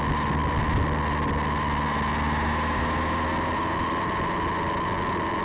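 Motorcycle engine running at a steady cruise, heard from an onboard camera with wind noise and a steady high tone over it.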